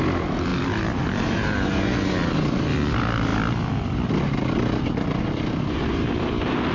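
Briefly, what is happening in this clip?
Yamaha YZ450FX four-stroke single-cylinder dirt bike engine running hard under the rider, its revs rising and falling repeatedly with throttle and gear changes around a motocross track.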